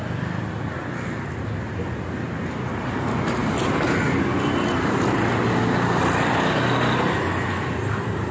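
Street traffic running steadily, with a vehicle growing louder between about three and seven seconds in as it passes close by.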